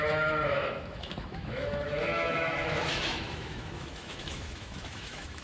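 Sheep bleating in a pen as a sheepdog works them: two bleats, the first at the very start and a longer one about two seconds in.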